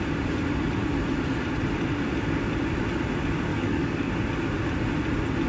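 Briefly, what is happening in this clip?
Steady low rumble of vehicle engines idling, with a couple of faint knocks.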